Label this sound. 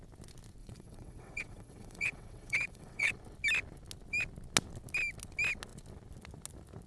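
mouse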